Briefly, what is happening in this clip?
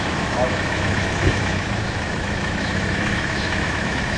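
Cars driving past.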